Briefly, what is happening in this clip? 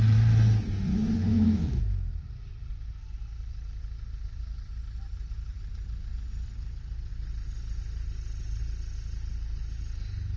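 A Land Rover Defender 110's engine working a 4x4 up a snowy slope, running steadily.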